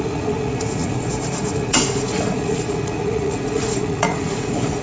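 A kitchen utensil clinks sharply against a frying pan about two seconds in, and more softly a little past four seconds, over a steady low hum.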